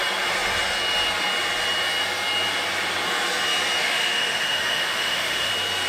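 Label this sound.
leaf blower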